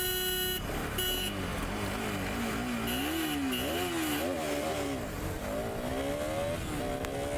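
Three short horn toots, then a stage-2-modified Bajaj Pulsar RS200's single-cylinder engine revving up and down before pulling away hard. Its pitch climbs steadily through the gears, dropping at each shift near the end.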